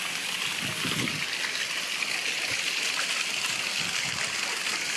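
Steady sound of running water gushing and splashing over a paved water feature.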